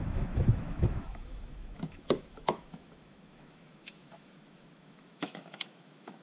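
Rumble and thumps of the camera being handled, then scattered sharp clicks and knocks, about eight of them, from fishing gear handled on a plastic kayak.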